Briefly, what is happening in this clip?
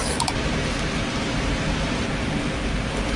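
A steel pot with spinach in water being handled.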